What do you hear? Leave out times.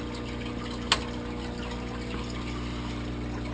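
Aquarium filter running: a steady hum with water trickling and splashing.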